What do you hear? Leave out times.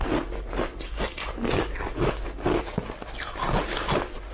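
Ice chunks coated in matcha and milk powder being bitten and chewed close to the microphone: a dense, unbroken run of crunches and crackles as the ice breaks between the teeth.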